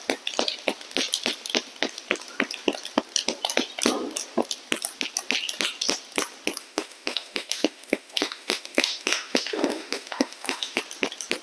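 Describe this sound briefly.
Bare hands striking each other with fingers spread.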